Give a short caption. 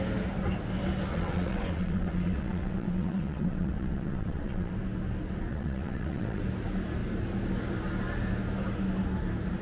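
City street traffic with car horns.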